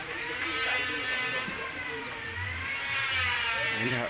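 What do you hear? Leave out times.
A person's voice in two long, drawn-out stretches with slowly wavering pitch, over a steady low hum.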